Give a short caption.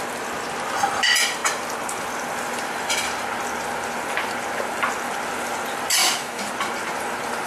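Steady hiss with a few short metallic clicks and clinks as an outboard engine piston is handled.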